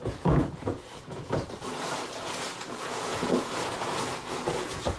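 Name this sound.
cartons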